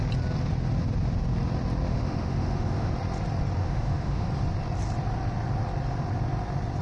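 Steady low rumble of distant road traffic, with a faint engine hum joining about halfway and a few faint ticks.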